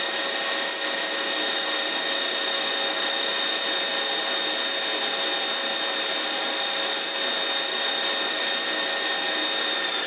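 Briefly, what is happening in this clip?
KitchenAid 6-quart bowl-lift stand mixer running at full speed, whisking egg whites into meringue: a steady high motor whine.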